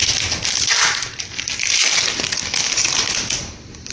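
Foil wrapper of a Pokémon trading-card booster pack being torn open and crinkled by hand, with two louder bursts about one and two seconds in; the crinkling dies away near the end.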